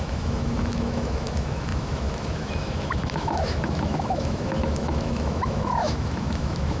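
Wild turkeys calling close by: a run of short calls, gobbling among them, between about three and six seconds in, over a steady low rumble.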